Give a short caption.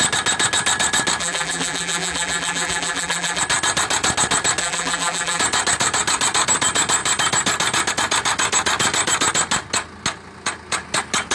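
Hydraulic post driver hammering a steel guardrail post into the ground with fast, evenly spaced blows and a ringing tone.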